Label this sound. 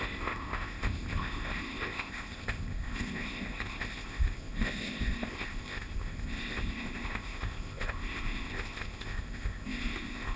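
paddle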